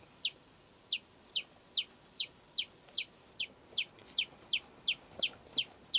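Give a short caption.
Day-old Light Sussex chicks peeping.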